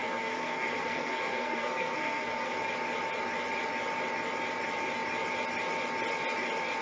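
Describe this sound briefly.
Milling machine spindle turning a boring head that is boring out a large hole, running steadily with a constant high whine over a machine hum.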